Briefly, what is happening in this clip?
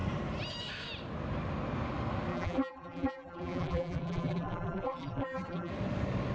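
Heavy diesel truck tractor units pulling out one after another, engines running under load, with short blasts of multi-tone air horns.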